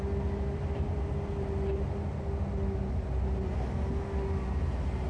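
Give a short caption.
Caterpillar 320 excavator's diesel engine running steadily under working load while digging mud, a low drone with a steady whine on top.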